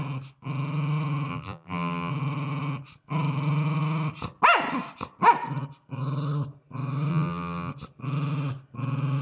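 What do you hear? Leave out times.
Small dog growling over a chew it is eating while a hand touches its head: food guarding.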